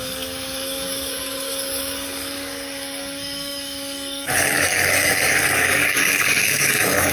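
Small DC motor of a homemade whisk mixer spinning freely with a steady whine. About four and a half seconds in, the whisk churns liquid in a glass dish, a much louder, noisier whir with sloshing.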